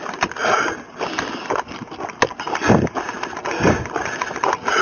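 Footsteps crunching on desert gravel, with the jostle and rub of a chest-worn body camera and irregular knocks of gear at each stride.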